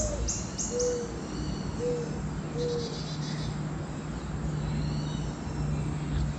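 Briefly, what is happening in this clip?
Backyard birdsong.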